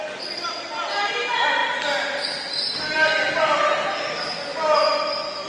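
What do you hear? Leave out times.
Basketball game on a hardwood gym floor: the ball bouncing, sneakers squeaking, and players and spectators calling out, echoing in the hall.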